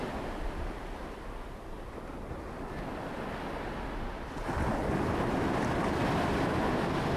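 A steady rushing noise, like surf, that swells louder about four and a half seconds in.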